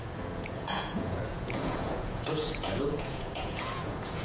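Metal spoon stirring and mashing thick mashed potato in a stainless steel saucepan, clinking and scraping against the pan in irregular knocks.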